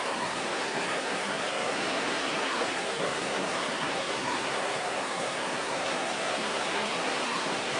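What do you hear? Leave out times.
A small creek flowing steadily, the water rushing and splashing over rocks.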